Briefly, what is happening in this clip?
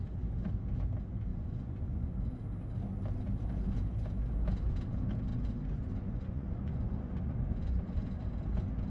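Road noise inside a moving car's cabin.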